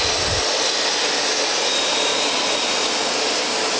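Surface grinder's abrasive wheel grinding a steel straight edge: a steady high hiss of the wheel cutting, with a brief low bump at the start. The wheel is taking a cleanup pass to grind a taper out of the milled surface.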